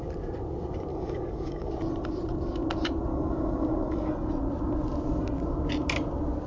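A few light clicks and taps from the fuselage hatch of a balsa RC plane being worked loose by hand, over a steady background hum.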